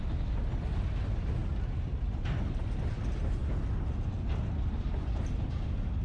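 Freight train wagons (covered hoppers and boxcars) rolling past close by: a loud, steady rumble of steel wheels on the rails, with a sharp clank about two and a half seconds in and another a couple of seconds later.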